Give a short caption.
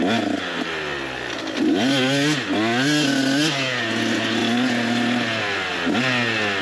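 KTM 125 SX single-cylinder two-stroke dirt bike engine being ridden.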